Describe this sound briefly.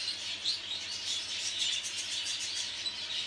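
Budgerigars chattering and chirping, a continuous dense twittering of many short high notes.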